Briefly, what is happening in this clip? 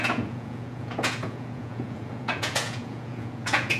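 LG Mega Capacity clothes dryer running with a steady hum as its drum tumbles a load of stuffed animals, with frequent irregular clicks and knocks as the load falls and strikes the drum and door.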